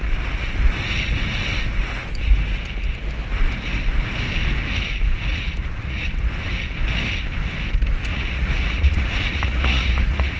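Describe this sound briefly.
Heavy wind buffeting a GoPro Hero 4 action camera's microphone as the horse gallops along the sand, a steady low rumble that swells and dips unevenly.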